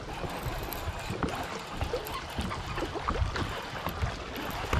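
Water lapping around a fishing boat, with scattered small knocks and clicks on the boat.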